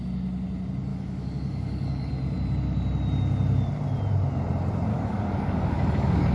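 6.7 L Cummins turbo-diesel of a Ram pickup fitted with an S467 turbo, running as the truck rolls closer, its low engine rumble growing steadily louder.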